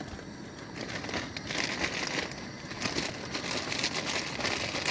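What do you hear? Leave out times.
Plastic Maggi noodle packaging crinkling in irregular bursts as it is torn open and handled.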